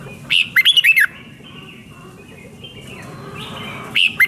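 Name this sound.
bulbul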